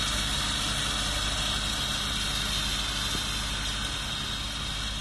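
Tractor engine running steadily while driving a rotary mower through an alfalfa field, slowly fading as the tractor moves away.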